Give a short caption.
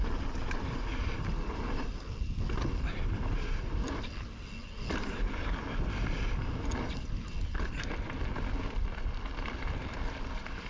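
Mountain bike riding on a dirt and gravel trail, heard from the rider's GoPro: a steady rumble of wind on the microphone and tyres rolling over the ground, broken by sharp knocks and rattles of the bike over bumps several times.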